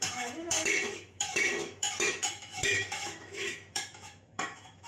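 Metal kitchen utensils clanking and scraping against a steel pan, in repeated sharp clinks about two a second.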